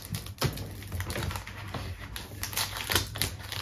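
Irregular light clicks and crinkles of a foil Pokémon booster pack being worked open by hand, with trading cards handled on a table.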